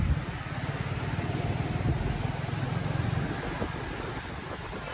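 Vehicle engines running on a road, a low rumble over a steady rushing haze.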